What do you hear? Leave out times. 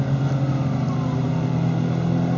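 Emergency vehicle siren wailing in slow rising and falling sweeps, over the steady drone of a boat motor.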